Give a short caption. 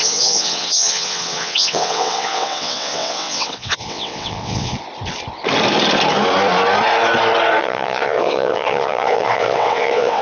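A string trimmer buzzes while edging along a house foundation, its pitch wavering as it cuts.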